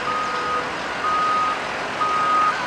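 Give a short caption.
A vehicle's reversing alarm beeping.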